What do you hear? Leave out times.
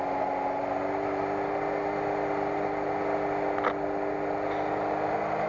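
Lada Niva's engine working hard under load in deep mud, its revs slowly rising and falling without let-up.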